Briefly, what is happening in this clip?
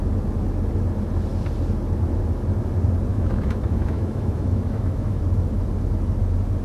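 Steady road and engine rumble of a BMW 520d F10, a four-cylinder diesel, driving in town.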